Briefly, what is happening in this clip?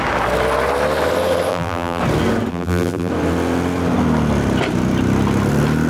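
Drift cars' engines revving up and down, the pitch rising and falling again and again over a rough rushing noise.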